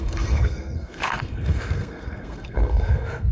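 Footsteps and rustling through dry grass and weeds, with dull thumps and a brief rasping noise about a second in.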